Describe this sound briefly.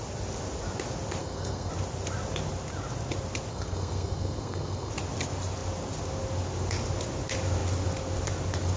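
Irregular sharp clicks and snaps, about twenty of them, scattered unevenly over a faint low background.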